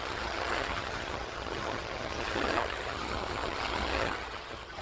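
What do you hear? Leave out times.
Small choppy waves breaking and splashing over rocks and pebbles at the water's edge.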